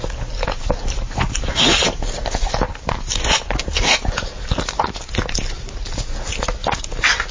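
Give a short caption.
Close-miked ASMR eating sounds: a person chewing and biting spoonfuls of cream-topped cupcake, with many small wet clicks and smacks.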